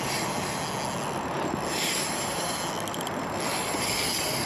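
Spinning reel's drag giving line in a few short hissing spurts, with a quick run of clicks in the middle, as a large bluefish pulls against 8-pound-test line. A steady hiss of wind and water runs underneath.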